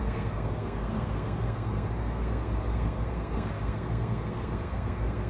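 Steady low rumble of engine and road noise inside a moving vehicle.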